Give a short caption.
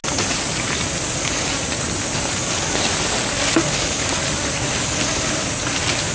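Outdoor forest ambience: a steady high-pitched hiss.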